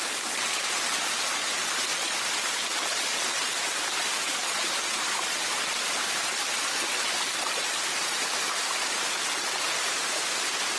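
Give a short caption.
Running water of a stream, a steady, even rushing with no breaks or other sounds.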